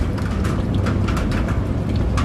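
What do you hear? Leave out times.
A gloved hand twisting the plastic cap of a canister oil filter housing loose, with scattered small clicks and rustles over a steady low hum.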